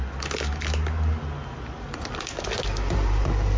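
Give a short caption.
Crinkling and rustling of foil and paper as a foil-wrapped baked sweet potato is pulled out of a metal tin canister and handled in its paper bag, after the tin's metal lid is pulled off.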